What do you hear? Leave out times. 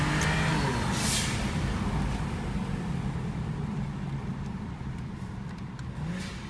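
BMW 335i's turbocharged inline-six engine under acceleration, heard from inside the cabin.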